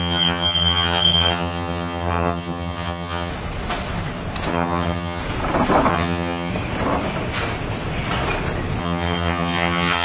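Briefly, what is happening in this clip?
Storm waves breaking over a container ship's bow and deck, a steady rushing of wind and water with several louder surges.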